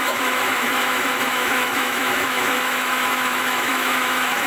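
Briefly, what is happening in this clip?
Electric mixer-grinder running steadily at full speed with a constant hum, grinding chopped bitter gourd and water into a green purée for juice.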